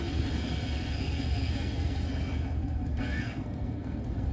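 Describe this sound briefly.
Custom Toyota Land Cruiser BJ42's swapped-in 5.2-litre V8 engine running and revving as the truck works through a mud hole.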